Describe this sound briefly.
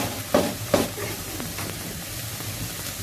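Sliced onions and green chillies sizzling steadily in mustard oil in a steel pan as they are browned.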